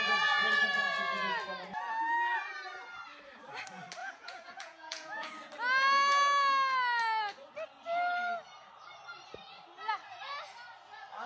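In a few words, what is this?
child shouting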